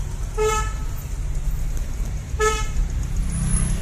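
A vehicle horn gives two short toots about two seconds apart, over the steady low rumble of the car's engine and road noise heard from inside the cabin.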